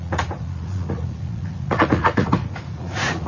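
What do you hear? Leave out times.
Light clicks, knocks and creaks of a flattened PVC rib being handled and pressed against a plastic barrel hull.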